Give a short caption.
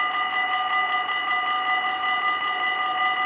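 Dutch level-crossing warning bells ring steadily while the barriers are down.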